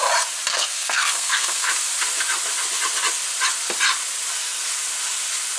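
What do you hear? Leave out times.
Curry paste sizzling as it fries in a non-stick pan.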